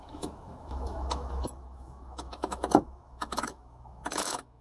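Light metal clicks and knocks from a dismantled sailboat winch as its drum is handled and fitted onto its base. A quick run of clicks, the loudest, comes around the middle, and a short rustle near the end.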